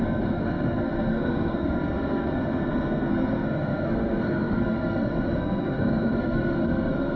Binckhorst, Laak, The Netherlands - hot air vent
hot air vent recorded with sennheiser ME-66